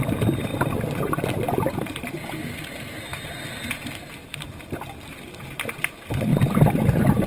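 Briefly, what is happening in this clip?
Scuba regulator exhaust bubbling, heard underwater.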